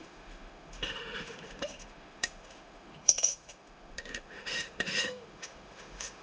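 Coin and glass honesty-box jar clinking as its metal screw lid is worked open, with a sharp clink about three seconds in. Light rustling of a plastic bag follows.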